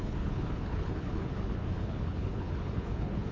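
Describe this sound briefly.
City street traffic: a steady run of passing cars and other vehicles.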